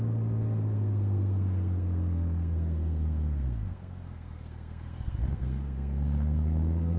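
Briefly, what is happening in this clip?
Exhaust of a Nissan Skyline R31's RB25DET Neo turbocharged straight-six, heard from right at the tailpipe, pulling through the gears: the note climbs under acceleration and drops sharply at each gear change.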